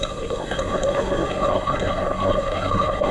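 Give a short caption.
Scuba diver breathing through a regulator underwater.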